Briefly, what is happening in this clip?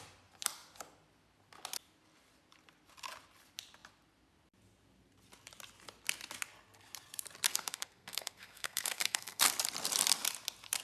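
Plastic food packaging crinkling and rustling in irregular bursts as seaweed sheets are pulled from their packet and a plastic bag of rice paper is handled.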